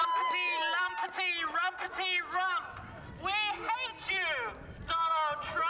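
A loud voice calling out through a megaphone in drawn-out sounds that rise and fall in pitch, with no clear words.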